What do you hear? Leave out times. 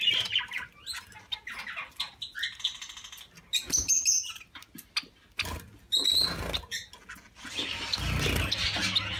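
Caged society finches (Bengalese finches) calling with short high chirps, among many sharp clicks.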